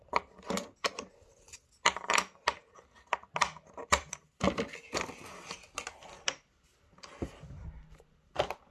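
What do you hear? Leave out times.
Clear plastic toy packaging crinkling and tearing in irregular stretches while a wooden toy train set is unpacked by hand, with scattered clicks and knocks from the box and pieces being handled.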